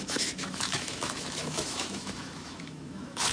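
Bubble wrap crinkling and rustling as it is pulled off a small box, with scattered light clicks and a louder burst of crinkling near the end.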